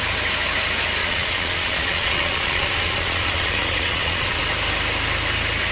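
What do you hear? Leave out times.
Band sawmill running and cutting lengthwise through a large teak log: a steady mechanical drone with the hiss of the blade in the wood.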